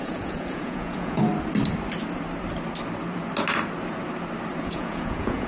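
Several sharp, irregularly spaced clinks and knocks on a stainless steel mixer-grinder jar as cardamom pods and a piece of dry ginger are dropped in on top of roasted moong dal and the jar is handled.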